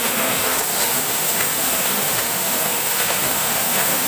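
Super Solna–model two-colour sheet-fed offset printing press running: a steady mechanical hiss and rumble with a light tick about every 0.8 seconds.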